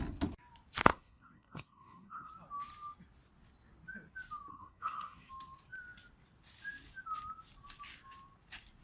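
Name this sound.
whistling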